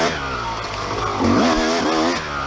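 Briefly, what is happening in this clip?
Dirt bike engine revving up and down over and over, its pitch climbing in short pulls and dropping each time the throttle is shut, with scattered knocks from the bike over rough trail.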